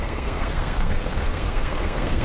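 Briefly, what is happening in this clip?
Shallow woodland stream trickling steadily, with wild birds calling over it.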